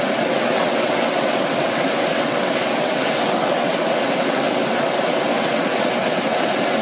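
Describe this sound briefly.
JetCat HP5 model turbine of a Graupner Agusta A119 RC helicopter running with its spinning rotor, a steady loud whine that rises slowly in pitch.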